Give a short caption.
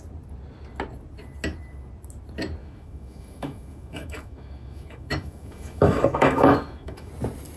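Scattered light clicks, taps and scrapes of hand work on a chainsaw's metal and plastic parts.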